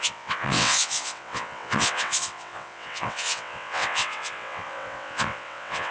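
Bread rolls being torn and crumbled by hand into a plastic bowl: faint, irregular crackles and rustles of crust and crumb.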